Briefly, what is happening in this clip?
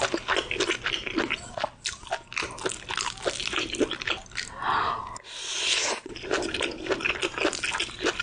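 Close-miked eating: steady chewing and biting with crisp crunches, packed with small wet clicks.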